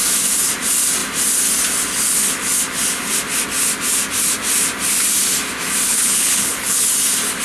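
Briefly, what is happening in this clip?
A palm rubbing back and forth over a computer monitor's screen: a steady soft hiss broken by a brief pause at each turn of the stroke.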